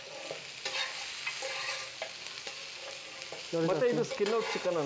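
A metal spatula stirs and scrapes chicken pieces around a hot wok in repeated strokes, over a light sizzle of frying. About two-thirds of the way through, a loud voice comes in over the stirring.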